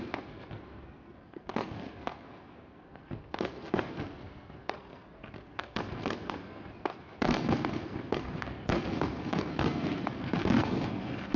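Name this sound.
fireworks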